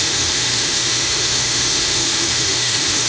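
Water tap running steadily into a bathroom sink, an even rush of water.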